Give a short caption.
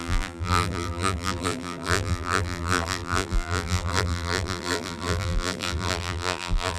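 A steel scraper blade drawn in quick repeated strokes across a wooden board, rasping as it shaves off curled wood shavings.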